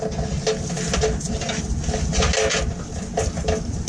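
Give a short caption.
Wires rustling and scraping against the metal edge of a hole in a truck's frame rail as they are pushed and pulled through by gloved hands.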